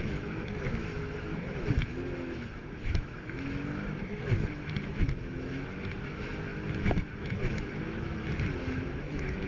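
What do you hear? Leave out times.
Personal watercraft engine running at speed, its pitch rising and falling as the throttle changes, with sharp thumps now and then as the hull hits the waves.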